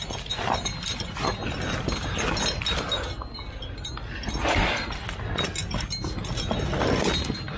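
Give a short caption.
Carabiners and cams on a trad climbing rack clinking and jangling irregularly at the harness as the climber moves up a granite crack.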